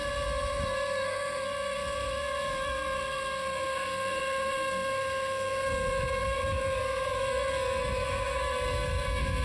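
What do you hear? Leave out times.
DJI FPV drone hovering in place, its propellers giving a steady whine at one unchanging pitch.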